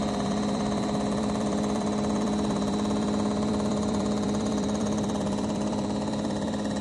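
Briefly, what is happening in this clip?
Metal resurfacing machine's spindle motor running steadily with a constant hum and a faint high whine, after the finishing skim across the crankcase cap's mating face.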